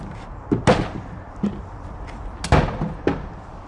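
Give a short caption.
Thrown balls striking a homemade wooden throwing-game booth and its pin targets.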